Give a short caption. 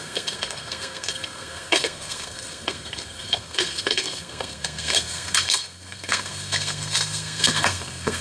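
Plastic packaging being handled by hand: a run of sharp clicks and crinkles.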